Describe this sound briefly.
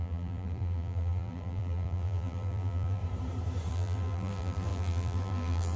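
Diesel freight locomotives approaching and passing close by, led by EMD units: a steady low engine rumble that grows slightly louder as the locomotives draw near.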